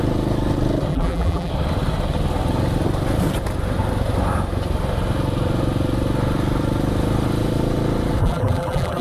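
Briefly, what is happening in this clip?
KTM 690 Enduro R's single-cylinder engine running under throttle on a dirt trail.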